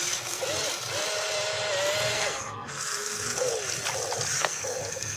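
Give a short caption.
Electric motors and gearboxes of an RC excavator whirring and ratcheting as the boom, bucket and turntable move.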